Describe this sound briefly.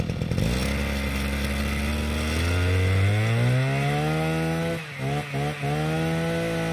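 Small two-stroke brush-cutter engine, a 26 cc Maruyama KC26A, catching at once on a pull of the recoil starter and running.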